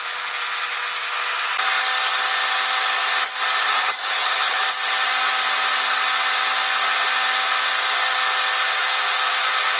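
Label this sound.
grinder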